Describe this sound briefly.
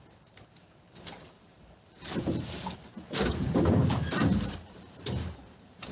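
A wet gill net being hauled and handled in a small boat.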